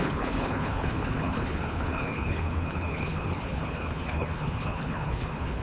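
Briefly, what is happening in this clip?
City street ambience: a steady wash of traffic noise from cars on the road.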